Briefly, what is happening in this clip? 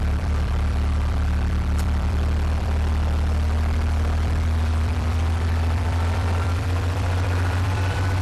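Torpedo 45 tractor engine running steadily under load, heard from inside the cab, as it pulls a two-furrow plough through dry soil.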